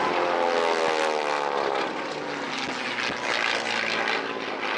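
Propeller warbird with a radial engine making a fast pass. Its engine note is loudest about a second in, drops in pitch as it goes by, and fades as it climbs away.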